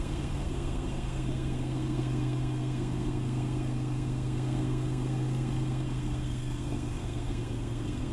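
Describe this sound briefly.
Harley-Davidson Iron 883's air-cooled V-twin engine running through a Vance & Hines Big Radius exhaust while the bike cruises at steady speed. Its note holds steady.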